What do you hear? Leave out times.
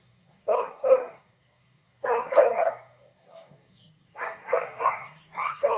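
A dog barking repeatedly, single barks and quick runs of two or three, with short pauses between.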